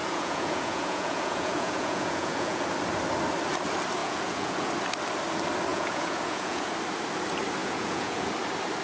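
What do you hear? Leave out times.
Steady, even rush of river water spilling over a low weir, holding the same level throughout.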